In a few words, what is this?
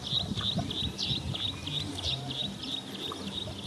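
wildlife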